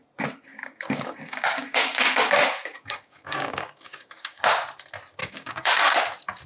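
Corrugated cardboard box being torn open at its tear strip by hand, in several uneven spells of tearing and rubbing, the longest about one and a half to two and a half seconds in; the strip is hard to open.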